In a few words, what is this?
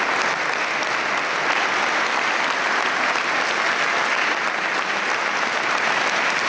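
audience applause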